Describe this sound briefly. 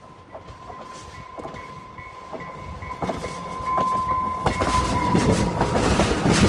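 Diesel passenger train approaching and passing close by.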